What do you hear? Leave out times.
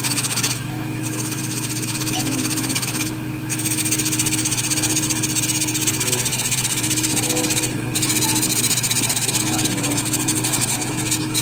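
Coloured pencil scratching on paper in quick back-and-forth shading strokes, stopping briefly a few times, over a steady low hum.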